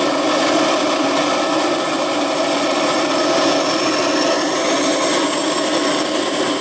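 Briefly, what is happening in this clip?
F-16 fighter jet engine running on the ground: a steady high whine over a broad rush.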